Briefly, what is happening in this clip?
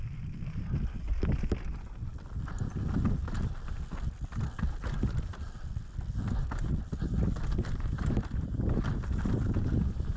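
Mountain bike ridden fast down a rough dirt and rock trail, heard from a camera on the bike or rider. Tyres run over dirt and stones, the bike knocks and rattles over bumps, and wind rumbles on the microphone.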